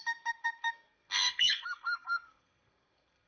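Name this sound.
parrot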